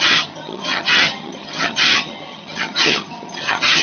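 Hand plane flattening a board in quick, regular strokes, each stroke a rasping hiss of the iron shearing off a shaving, about five strokes at a little over one a second.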